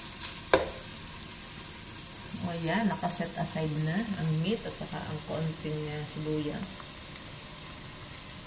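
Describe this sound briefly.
Beef cubes frying with a steady sizzle in a nonstick pot while a wooden spoon stirs them.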